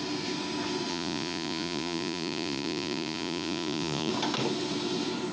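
Garage-built plastic injection moulding machine running with a steady hum and a faint whine, with two sharp clicks about half a second apart some four seconds in.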